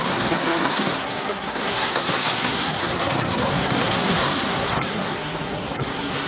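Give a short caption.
Sea surf.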